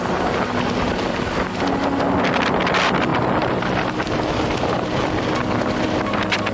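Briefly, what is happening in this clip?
Wind buffeting the microphone of a camera carried by a moving skier, mixed with skis hissing and scraping over packed snow.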